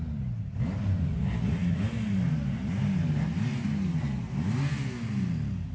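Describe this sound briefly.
Several motorcycle engines revving over and over, throttles blipped so that each rev rises and falls in pitch, the revs overlapping one another.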